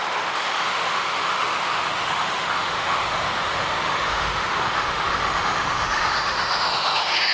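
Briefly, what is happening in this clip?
A 00-scale model train running over the garden layout's track.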